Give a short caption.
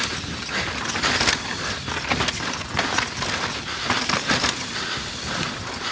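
Mountain bike descending a rough dirt trail, with tyres rumbling over the dirt and a constant clatter of chain and frame rattles and knocks over the bumps.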